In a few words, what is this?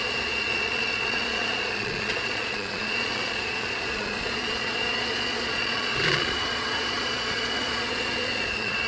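hand mixer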